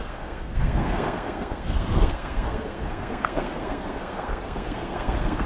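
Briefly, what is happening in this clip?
Wind buffeting the microphone over the steady wash of the sea, rising and falling in gusts, with a few faint clicks.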